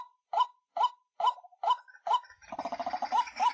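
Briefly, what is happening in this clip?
White-breasted waterhen (kareo padi) calls played through a small speaker as a lure.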